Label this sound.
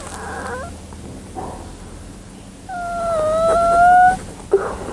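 pet animal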